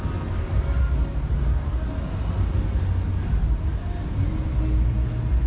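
Outdoor urban ambience: a steady low rumble, with no clear single event standing out.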